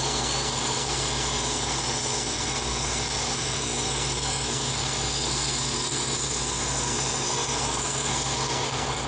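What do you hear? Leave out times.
Work Sharp Ken Onion Elite belt knife sharpener running at low speed while a chef's knife is reprofiled on its abrasive belt.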